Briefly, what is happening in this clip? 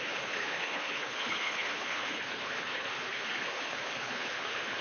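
Band resaw running steadily among sawmill machinery.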